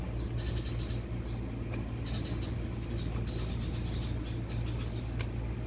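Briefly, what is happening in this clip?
Knife cutting hands of bananas off the stalk of a harvested bunch: several short rasping cuts through the fibrous crown, with a few sharp knocks of the blade against the stalk.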